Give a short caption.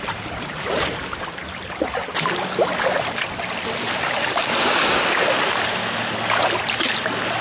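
Water lapping and splashing around a sea kayak's hull, with scattered paddle splashes and drips.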